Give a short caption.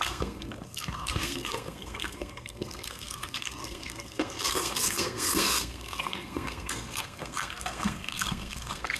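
Eating samgyetang: chewing and slurping of chicken and broth, with many irregular short clicks.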